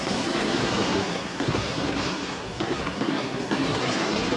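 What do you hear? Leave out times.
Aerial firework shells bursting in a rapid, dense barrage.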